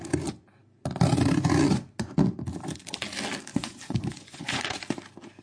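Clear plastic packing-slip pouch being slit with a razor blade and torn open, then crinkling as the paperwork is pulled out. The loudest tearing comes about a second in, after a short pause.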